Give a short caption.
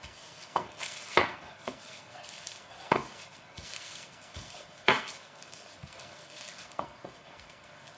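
Kitchen handling noises while ground-chicken jerky mixture is flattened and rolled out on baking paper: a handful of sharp, irregular knocks and taps.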